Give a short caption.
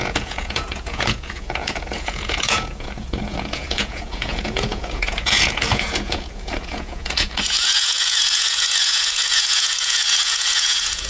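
Hands handling and fitting the plastic parts of a small toy RC tank: scattered clicks, taps and rustling of plastic.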